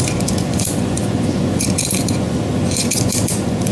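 Small metal parts of a 1:3.5 scale miniature Mauser 98k rifle clicking and clinking as its floorplate and spring are worked loose by hand. The clicks are short and sharp, one standing out just under a second in, then two quick clusters around two and three seconds in.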